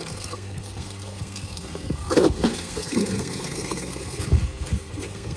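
Water pouring down a chute into the PVC inlet pipe of a pig-waste biogas digester, trickling and splashing steadily, with a louder burst about halfway through.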